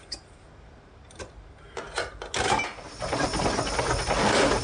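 Small plastic drawers of a parts organiser cabinet being handled: a few light clicks, then rummaging and clattering from about three seconds in, with a sharper clack near the end.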